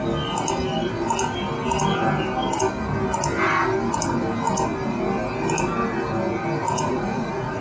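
Computer mouse clicking, a dozen or so faint single clicks at uneven intervals, as drum channels in a recording program are set one by one to send to the mixer.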